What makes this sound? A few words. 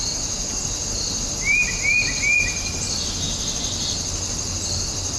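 bird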